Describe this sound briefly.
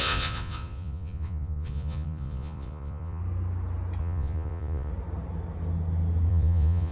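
A low, steady machine drone starts and runs on, wavering in level.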